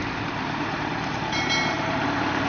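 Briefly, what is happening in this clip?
Diesel tractor engines running under load as they pull fully loaded sugarcane trolleys past, the sound growing louder as a tractor approaches and passes.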